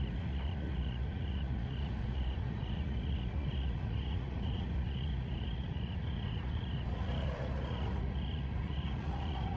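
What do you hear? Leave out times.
Freight train's open-top hopper cars rolling past, a steady low rumble of steel wheels on rail.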